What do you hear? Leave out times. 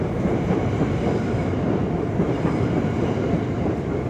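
Electric trains passing through at speed.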